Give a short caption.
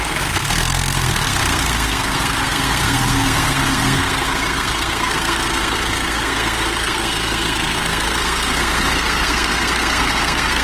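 Mahindra Arjun 555 DI tractor's diesel engine running steadily.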